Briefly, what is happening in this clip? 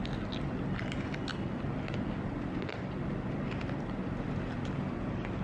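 Crunching and crackling of a brown-sugar tanghulu coating on a strawberry as it is bitten and chewed close to the microphone.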